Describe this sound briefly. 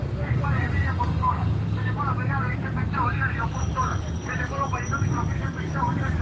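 Busy city street.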